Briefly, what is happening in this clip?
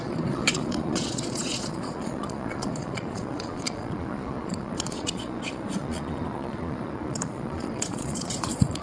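Lesser Japanese mole digging and shoving through dry leaf litter and soil.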